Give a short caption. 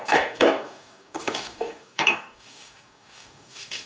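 Woodshop work sounds.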